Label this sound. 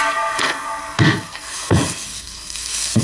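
knocking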